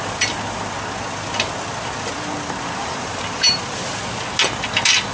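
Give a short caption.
Irregular sharp metal clicks and clinks of a wheel nut wrench and steel wheel nuts as the nuts are loosened and spun off a car wheel.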